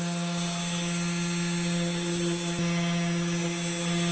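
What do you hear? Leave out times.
A CNC 3018 Pro mini mill runs while it engraves letters into pine with a single-flute engraver bit. Its spindle motor hums at a steady pitch over a high hiss.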